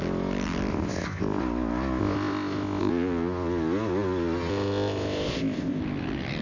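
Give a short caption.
Onboard sound of a Yamaha YZ250F four-stroke single-cylinder motocross bike ridden hard on a dirt track.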